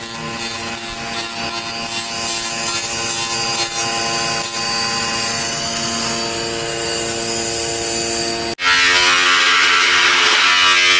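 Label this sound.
buffing wheel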